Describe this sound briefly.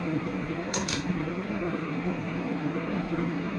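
Occasional light clinks of tableware, a spoon or glass touching dishes as salad dressing is poured over a salad, about seven scattered knocks over a steady background hum.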